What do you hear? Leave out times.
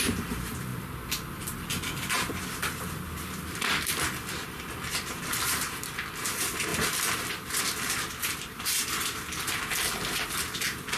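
Cardboard packaging being handled by hand: scattered irregular clicks, knocks and rustles.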